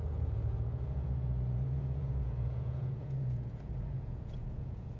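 Car engine and road noise heard from inside the cabin while driving, a loud steady low rumble, with a few faint clicks partway through.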